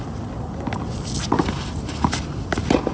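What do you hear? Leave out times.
Tennis balls struck by rackets and bouncing on the court during a rally.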